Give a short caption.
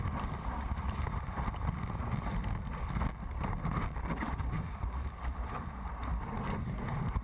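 Water rushing and hissing past a stand-up paddleboard riding a breaking wave, with wind buffeting the microphone in a constant low rumble.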